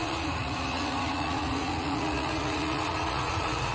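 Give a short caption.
Sport motorcycle engine running hard at high road speed, with heavy rushing noise over it.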